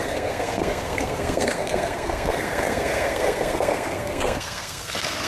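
River water washing against a rocky shore, making a steady rushing noise, with two sharp knocks, one about half a second in and one near the end.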